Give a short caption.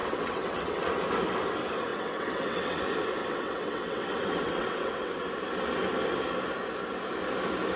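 Pressurised kerosene pump stove burner running on waste cooking oil, a steady hiss of burning vapour under a kettle.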